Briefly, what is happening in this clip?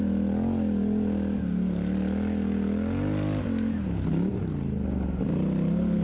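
4x4 racing ATV engine under hard throttle.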